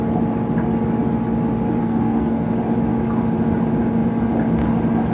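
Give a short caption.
Steady electrical hum of the aquarium's pumps and filtration running, with a hiss of moving water underneath.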